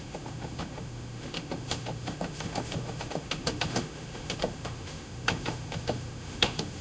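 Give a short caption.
Keys of a Remington Lektronic Nixie-tube desktop calculator being pressed.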